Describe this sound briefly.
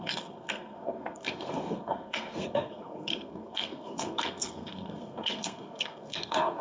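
A person chewing and biting food close to the microphone. The sound is full of sharp, irregular crunchy clicks.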